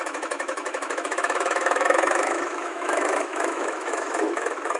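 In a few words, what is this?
diesel engine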